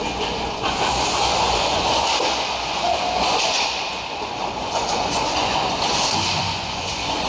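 Ice skates scraping and carving on the rink ice during a hockey game, with several sharp cracks of sticks and puck; the loudest crack comes about two-thirds of the way through.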